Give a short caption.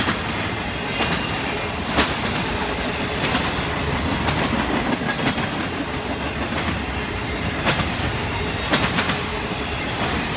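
Intermodal freight cars rolling past close by: a steady rumble of steel wheels on rail, broken by irregular clicks and clanks as the trucks cross rail joints, with a faint wheel squeal at times.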